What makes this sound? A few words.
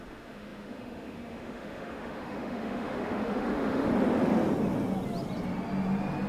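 electric car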